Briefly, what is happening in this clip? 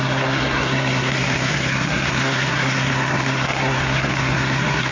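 Petrol-engined hot-air balloon inflator fan running steadily during cold inflation.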